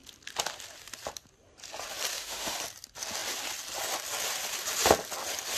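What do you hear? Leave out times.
Iridescent cellophane bag and white tissue paper crinkling as a package is handled and unwrapped: irregular rustling.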